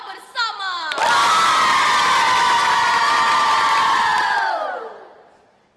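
A group of children shouting together in one long, loud held cheer, starting about half a second in after a few quick excited exclamations. It holds steady for about three and a half seconds, then drops in pitch and fades out.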